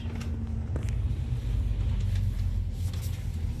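Bus engine and road rumble heard from inside the passenger cabin, a steady low drone, with a single click about a second in.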